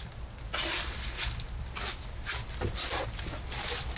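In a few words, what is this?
broom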